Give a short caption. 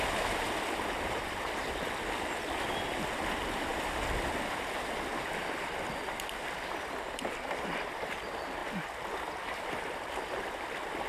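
Steady splashing and swishing of shallow floodwater being churned as it is moved through, with occasional low rumbles.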